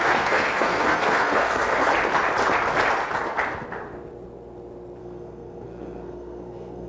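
Audience applauding; the clapping dies away about three and a half seconds in, leaving a steady low room hum.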